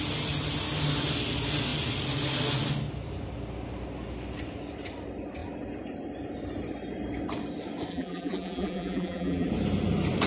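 Train running noise heard from aboard a moving train: a loud rushing rumble that drops off abruptly about two and a half seconds in, leaving a quieter wheel-on-rail rumble with a few sharp clicks from the rails. Near the end a rising rumble comes in as a ZCU-20 diesel-electric locomotive approaches on the adjacent track.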